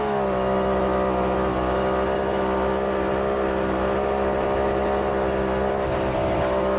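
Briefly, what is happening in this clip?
Mini jet boat engine running steadily.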